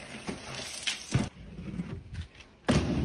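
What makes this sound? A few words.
bottle burst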